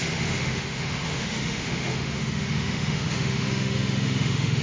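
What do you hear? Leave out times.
Small gasoline engine of a gold-drum trommel running steadily, with water splashing through the drum and classifier.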